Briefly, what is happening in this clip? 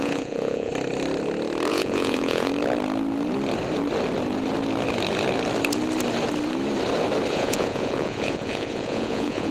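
An enduro dirt bike's engine is revving up and down through the throttle and gears as it rides a dirt trail. The pitch rises and falls over and over.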